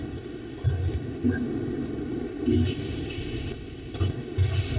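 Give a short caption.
Steady low background noise from an open video-call microphone, with faint, indistinct voice-like sounds coming and going.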